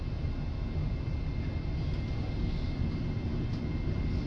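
Steady low rumble of a Keihan Katano Line commuter train running between stations, heard from inside the passenger car, with a faint thin high tone held over it from about two seconds in.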